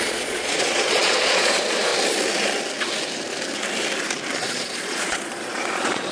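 Skateboard wheels rolling over rough asphalt, a steady gritty rumble with a light click about five seconds in.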